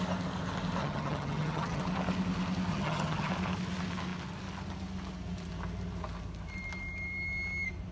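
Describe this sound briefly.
Pickup truck engine idling with a steady low hum.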